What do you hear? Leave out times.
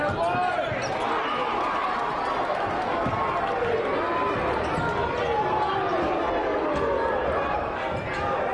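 Basketball being dribbled on a hardwood gym floor during live play, with spectators' and players' voices throughout. The sound rings in a large hall.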